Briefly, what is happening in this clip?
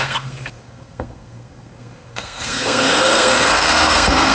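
Cordless drill boring holes through sheet-steel roof trim for pop rivets.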